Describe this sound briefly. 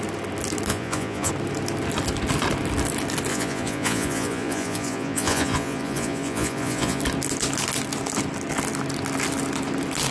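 Plastic shrink-wrap being peeled and torn off a DVD case: scattered crackles and crinkles.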